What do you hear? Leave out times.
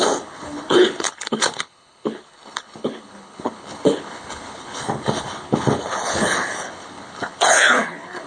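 Clicks and short crinkly rustles of a plastic-wrapped Swiss cake roll being handled.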